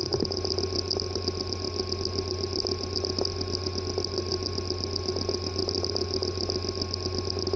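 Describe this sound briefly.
Failing hard drive running with a steady hum and a high whine under rapid, uneven ticking. This is the sound of a drive whose disk assembly is physically damaged, a possible cause of its clicking and not being accessible.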